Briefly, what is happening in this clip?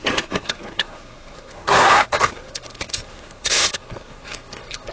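Steel lifting chains jangling and clinking, with knocks of metal on metal, as a bare Chevy 2.2 Ecotec engine block is lifted on a chain hoist and leveler bar. The sound comes in irregular clinks and short rattling bursts.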